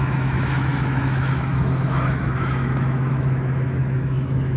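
A motor running steadily, with a constant low hum.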